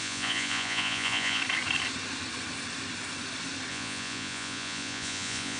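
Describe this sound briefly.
Minced beef and onions sizzling in a large pan over a wood fire.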